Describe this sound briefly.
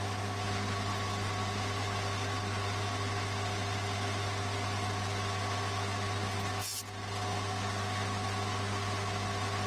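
Metal lathe running steadily, a constant motor hum with a few steady whining tones over it, while a twist drill in the tailstock bores a pilot hole into the spinning crankcase casting's venturi.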